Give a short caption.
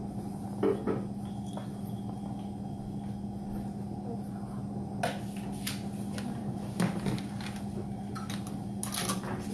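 Steady low room hum with a few light knocks and clinks from utensils being handled.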